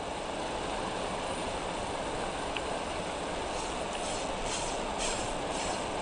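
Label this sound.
river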